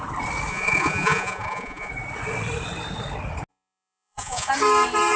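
Traffic on a city street: vehicles running past with steady road noise and a sharp click just over a second in. It cuts off suddenly into a moment of silence, then a person's held voice comes in near the end.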